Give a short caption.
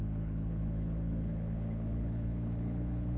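Motorcycle engine running under load on a climbing mountain road, heard from a helmet-mounted camera.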